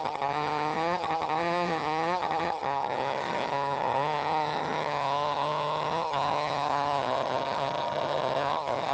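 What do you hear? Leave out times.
Two-stroke chainsaw running under load as it cuts along a felled log, its engine pitch rising and falling again and again as the throttle is worked.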